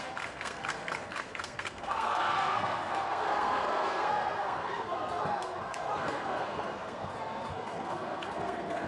De Weteringschans, Amsterdam, Nederland - Spanish soccer fans (WC2010)
Spanish soccer fans watching the game (in café’s around the square) between Spain and Paraguay in the 2010 World Cup. This recording was made around the 58th minute were there several penalties in a row.
Zoom H2 internal mics.
Amsterdam, Netherlands, 3 July, 19:27